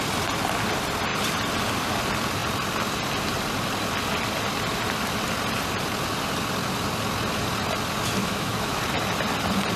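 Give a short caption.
2006 Ford F150's 5.4-litre gas engine idling steadily.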